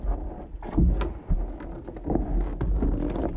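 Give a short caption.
A canoe being paddled and edged in among shore rocks, with irregular knocks and splashes of paddle and hull against rock and water. Gusts of wind buffet the microphone.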